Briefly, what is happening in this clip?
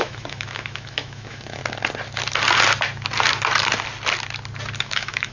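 Paper drip-coffee packet being torn open and its filter bag unfolded.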